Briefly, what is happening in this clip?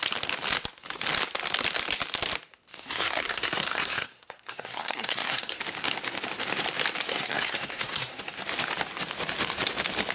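Close-miked ASMR mouth sounds: a dense, rapid crackle of small clicks.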